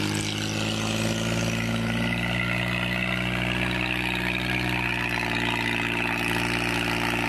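Mahindra 265 DI tractor's three-cylinder diesel engine running steadily and labouring hard under heavy load as it pulls a disc harrow through dry soil.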